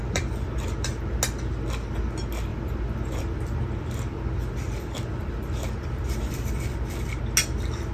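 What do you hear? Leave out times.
Close-up eating sounds: chewing with irregular small crunches and mouth clicks, over a steady low hum.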